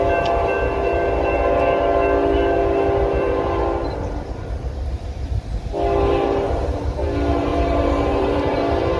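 Locomotive multi-chime air horn sounding for a road crossing: a long blast, a pause, then a shorter blast running straight into another long one.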